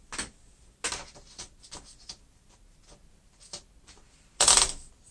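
A sheet of paper being fed into a 1940 Royal Signet manual typewriter: paper rustling and a run of light, irregular clicks as the platen is turned, then a louder paper rustle about four and a half seconds in.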